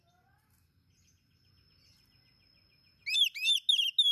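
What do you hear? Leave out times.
Male oriental magpie-robin singing.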